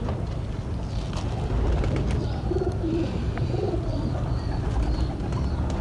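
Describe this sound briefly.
Domestic pigeons cooing low and steady, with a few scattered light clicks.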